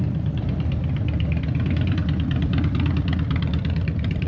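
Motorcycle engine running loud and steady at low revs, with a fast, even beat of exhaust pulses.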